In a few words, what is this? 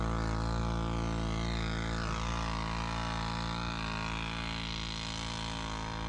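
ATV engine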